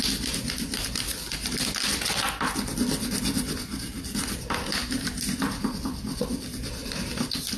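Wax crayon scratching back and forth on paper: a quiet, irregular run of short strokes.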